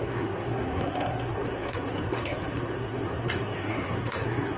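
Onions frying in a clay pot with a steady sizzle, and a few sharp clinks of a steel spoon against a glass spice jar of crushed chilli flakes, the loudest near the end.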